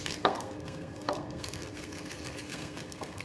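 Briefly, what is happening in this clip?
Plastic instant-noodle seasoning sachets crinkling as they are handled, opened and squeezed out.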